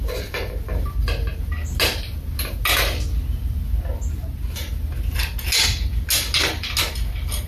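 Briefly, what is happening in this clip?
Xtenda-Leg ladder leg extension being fitted by hand: irregular clicks, scrapes and light metal knocks as the leg tube is slid and seated in its bracket on the ladder rail, over a low steady hum.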